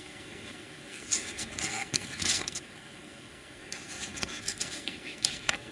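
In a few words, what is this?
camera handling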